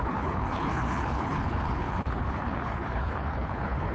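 Steady outdoor background noise, an even hiss with a low rumble like distant road traffic, dipping briefly about two seconds in.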